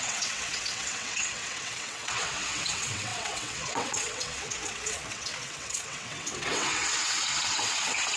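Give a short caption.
Medu vada batter deep-frying in hot oil in a kadai.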